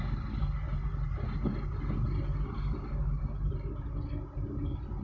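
Diesel engines of boats entering a harbour, running with a low, steady drone.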